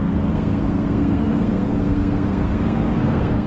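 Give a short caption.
Paramotor engine and propeller running steadily in flight, with wind rushing over the microphone.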